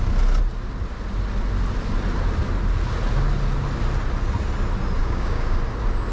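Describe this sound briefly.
Cabin noise of a Toyota van driving through heavy rain.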